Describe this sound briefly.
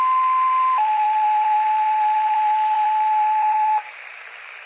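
Scanner radio carrying the tornado alert test as three two-tone sequential pages over radio hiss.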